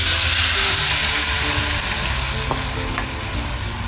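Milk-and-flour mixture poured into hot melted butter in a nonstick frying pan, sizzling loudly at once and dying down over the next few seconds. A couple of light taps of a wooden spatula against the pan come about three seconds in.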